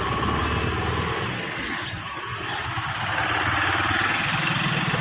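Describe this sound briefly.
Motor vehicle engines on the road.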